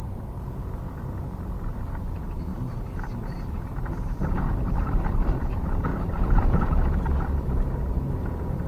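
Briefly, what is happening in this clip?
Car driving.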